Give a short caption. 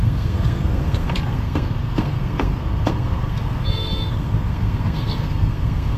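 Meat cleaver chopping roast pork on a thick wooden chopping block: irregular sharp knocks, over a steady low rumble of passing street traffic.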